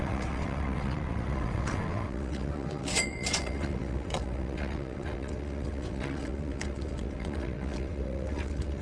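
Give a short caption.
Clicks and clunks from a coin-operated compartment vending machine as money goes in and a small glass door unlatches, plus handling of a small cardboard candy box, over a steady low rumble.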